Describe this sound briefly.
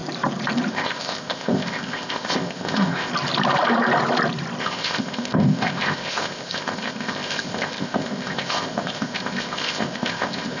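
A paddle dipping and pulling through calm harbour water, with drips and small splashes between strokes.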